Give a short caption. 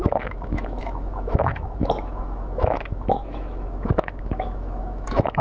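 Biting and crunching into a block of frozen basil-seed ice.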